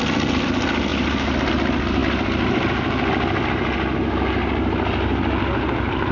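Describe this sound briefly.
A diamond formation of piston-engined warbirds (a B-25 Mitchell, a Hawker Sea Fury, a Spitfire replica and a Grumman F7F Tigercat) flying past.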